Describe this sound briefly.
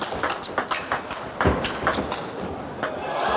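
A fast table tennis rally.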